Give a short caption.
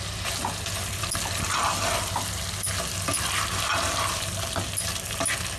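A spatula stirring thick chicken masala in a nonstick pot on the heat, with irregular taps and scrapes against the pan over a soft frying sizzle and a steady low hum.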